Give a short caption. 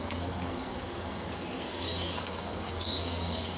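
Small wild birds chirping and calling in short, scattered falling notes over a steady low rumble.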